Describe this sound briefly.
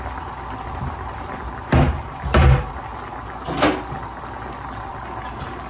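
Curry broth simmering in a pan with lamb shanks, a steady bubbling hiss.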